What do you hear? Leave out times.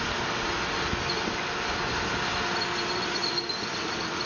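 M1 Abrams tanks driving past, their steel tracks clattering and squealing over the ground under a steady high whine from the gas-turbine engine.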